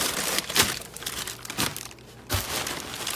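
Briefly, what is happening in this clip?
A thin plastic shopping bag holding toilet paper rolls rustles and crinkles in irregular bursts as a hand rummages inside and pulls rolls out.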